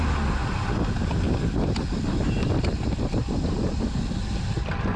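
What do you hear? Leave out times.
Steady low rumble of wind buffeting the microphone of a camera carried on a moving road bicycle.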